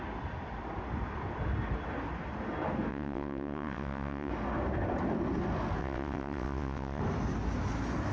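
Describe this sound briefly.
Business jet's engines at takeoff power as it climbs out.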